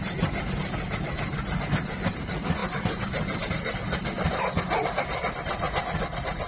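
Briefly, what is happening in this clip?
Steam locomotive 60103 Flying Scotsman, an LNER A3 Pacific, passing with a train of coaches: a steady, noisy rumble of the engine and the carriages rolling by.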